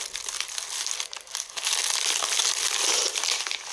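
Plastic bubble mailer crinkling and rustling as it is pulled open by hand. There are a few scattered crackles at first, and the crinkling becomes louder and more continuous from about two seconds in.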